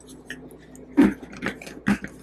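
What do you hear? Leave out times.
Scattered light clicks and knocks of a plastic squeeze bottle and its screw-on nozzle cap being handled.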